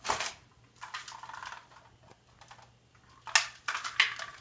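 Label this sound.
cups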